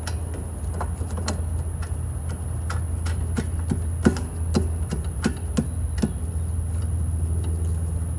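Channel-lock pliers clicking against a metal lock nut as it is turned tight on a photocell fitting at a breaker panel: irregular light metallic clicks, one or two a second, over a steady low hum.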